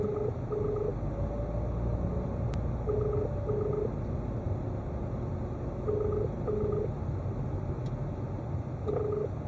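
Telephone ringing tone in a double-ring cadence, a pair of short beeps repeating about every three seconds, four times, over the low rumble of a slow-moving car.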